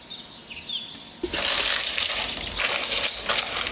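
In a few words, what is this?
baking paper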